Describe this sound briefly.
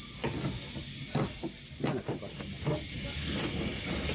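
Kitchen knives slicing green chilies on a plastic cutting board: irregular knocks of the blades striking the board, over a steady high-pitched hiss.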